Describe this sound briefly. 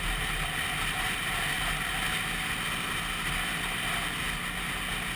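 Vespa PX200's two-stroke single-cylinder engine running under way, with a steady rush of wind noise on the microphone.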